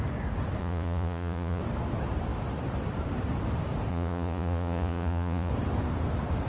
Berlin, at Landwehr Canal - makeshift boat / swans
noon ambience at the canal, a makeshift boat drifting - running its engine occasionally to change position, tourist boat passes by, swans taking off flapping their feet in the water